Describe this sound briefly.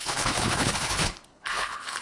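Bubble-wrap packaging crinkled and pulled at by hand while a parcel is being opened, coming in bursts.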